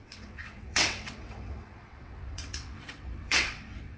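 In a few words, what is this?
screws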